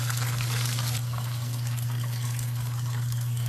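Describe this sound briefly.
Battered swimming crab deep-frying in hot oil.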